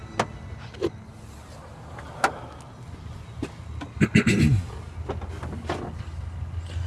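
A few scattered sharp clicks and taps from hand work on hoses, clamps and fittings in an engine bay, over a low steady hum, with a brief low grunt about four seconds in.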